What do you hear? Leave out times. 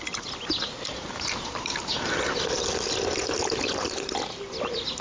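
Seafood stew broth ladled from a metal pan into a bowl, with dripping and light clinks.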